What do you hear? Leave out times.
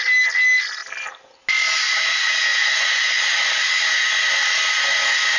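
Metal lathe running, its tool taking a taper cut along a metal workpiece turned between centres with the tailstock offset: a steady high-pitched whine with hiss.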